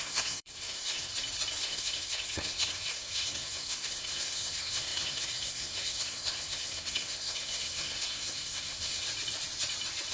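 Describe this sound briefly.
Wooden rolling pin rolled back and forth over a dough round on a flour-dusted countertop: a steady, rough scraping hiss with many small clicks.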